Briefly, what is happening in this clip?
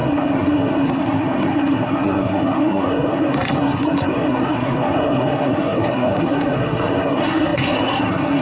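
Rice-flour dough kneaded by hand in a steel bowl.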